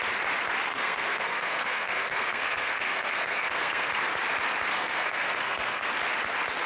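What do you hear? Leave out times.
Large audience applauding steadily, a dense spread of many hands clapping.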